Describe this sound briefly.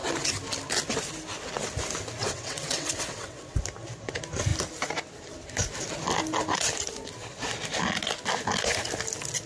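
Brown kraft-paper wrapping around a potted plant being cut with scissors and torn open, with irregular paper crackling and tearing.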